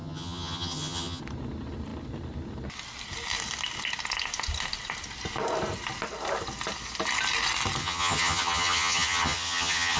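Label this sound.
frying food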